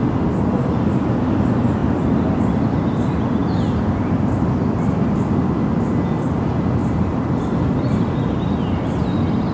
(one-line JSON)
{"title": "Suffex Green Ln NW, Atlanta, GA, USA - A Curve In the Road", "date": "2019-02-04 17:32:00", "description": "This recording was made along a bend in the road near a leasing office. The recording features cars and golf carts traveling around the bend, birds, relatively indistinct speech from people walking along one side of the road, and an overhead plane. Recording done with a Tascam Dr-22WL and a dead cat windscreen. Some EQ was applied to cut out rumble in the low end.", "latitude": "33.85", "longitude": "-84.48", "altitude": "287", "timezone": "America/New_York"}